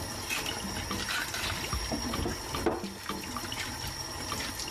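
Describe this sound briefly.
Kitchen tap running into a stainless steel sink while green bananas are peeled and handled under the stream.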